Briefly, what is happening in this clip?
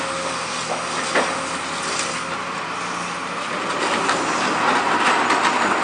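Liebherr R954B high-reach demolition excavator working with its NPK concrete shear: the engine and hydraulics run steadily with a whine that shifts in pitch as the boom moves, over the crunch and clatter of concrete being broken and rubble falling, with a few sharp knocks.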